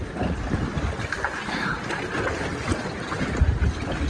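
Water lapping and trickling around a kayak, with small paddle splashes and a low wind rumble on the microphone.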